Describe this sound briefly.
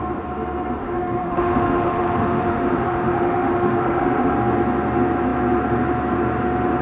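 Axiom AR8 Pro CNC router's spindle running steadily while its bit cuts letter outlines into black-faced particleboard, with the dust collector running.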